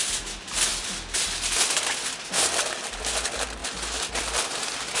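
Sheet of aluminium foil crinkling and rustling in gloved hands as it is pressed down over a foil tray to cover a resting steak, in a string of quick, irregular rustles.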